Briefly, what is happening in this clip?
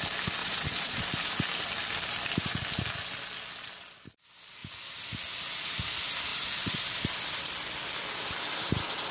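Food sizzling in a hot cast iron skillet as onion chunks and small new potatoes fry, with green beans tipped in over them. It comes as several steady stretches, each fading in and out, with short silent breaks between.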